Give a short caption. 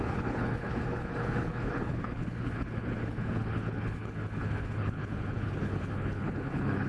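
Kawasaki Z1000 inline-four engine running under steady throttle at highway speed through its exhaust, heard from the rider's seat with air rushing past.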